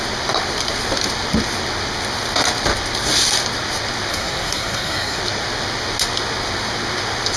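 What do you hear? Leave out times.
Plastic clicks and knocks from handling a Dell Latitude D620 laptop as it is turned upside down on a desk and its battery is unlatched and slid out. Separate sharp clicks are scattered throughout.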